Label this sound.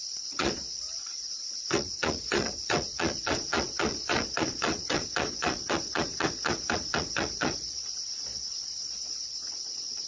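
hammering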